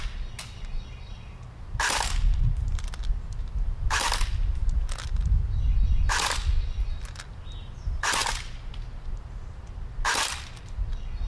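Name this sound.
airsoft gun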